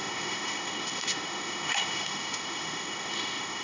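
Scissors snipping off the thread end after knotting: a few faint ticks a second in, then one sharp snip about two seconds in, and a small tick after it.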